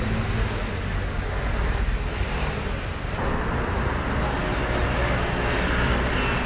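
Steady city street traffic noise, with cars and a motor scooter going by.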